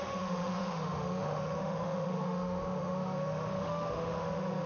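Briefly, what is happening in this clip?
5-inch FPV quadcopter's four brushless motors (RCinPower Smoox 2306.5 2580kv) spinning Gemfan three-blade props in flight.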